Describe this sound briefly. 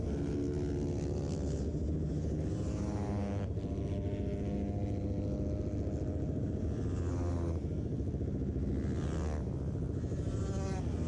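Several motorcycle engines idling together.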